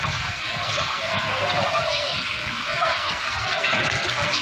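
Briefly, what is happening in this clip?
Birds chirping over faint outdoor background noise.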